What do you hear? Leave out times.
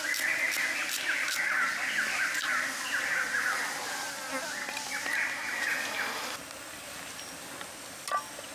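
A kitchen knife slicing shallots and garlic on a wooden chopping board, with sharp knife knocks at irregular intervals.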